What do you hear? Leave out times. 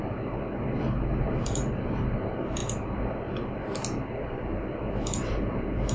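Computer mouse clicks.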